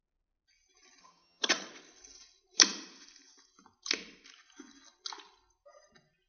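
Glossy slime topped with foam beads squished by hand in a glass dish: four sharp wet squishes about a second apart, each trailing off, followed by softer ones.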